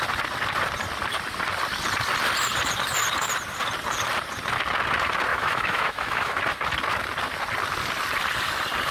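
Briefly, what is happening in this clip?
Steady rush of wind and road noise heard from a moving motorcycle, mixed with the running engines of nearby motorbikes.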